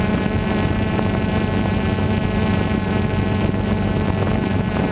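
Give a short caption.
DJI Phantom 2 quadcopter's motors and propellers running with a steady, even-pitched buzzing hum, with some wind on the microphone.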